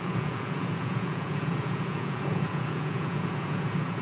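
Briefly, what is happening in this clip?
Car driving through a road tunnel, heard from inside the cabin: a steady low rumble of tyres and engine.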